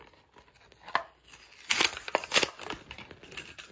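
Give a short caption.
Hot Wheels die-cast car's plastic and cardboard packaging being torn and crinkled open by hand: irregular sharp crackles and short tearing sounds.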